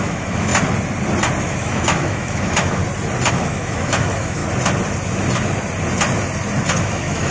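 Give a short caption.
Maschio Pitagora square baler running under a steady low mechanical drone.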